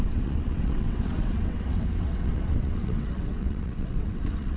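Wind noise on the microphone of a moving motorcycle, a steady low rumble, with the motorcycle's engine running beneath it.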